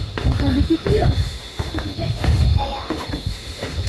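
Indistinct talking in short snatches, with a faint steady high-pitched tone underneath.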